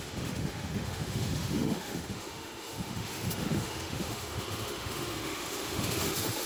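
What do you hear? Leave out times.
Motorcycle engine running as it rides over a muddy dirt track, its note uneven.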